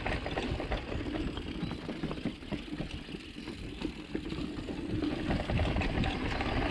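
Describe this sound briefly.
Mountain bike descending an enduro trail: wind buffeting the microphone over tyre rumble and a constant quick clatter of knocks and rattles from the bike on rough ground.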